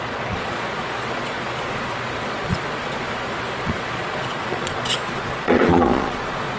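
Steel pliers clicking and scraping against solid copper wire as the wire is twisted into a joint, a few light ticks and then a brief cluster of louder clatters about five and a half seconds in, over a steady hiss.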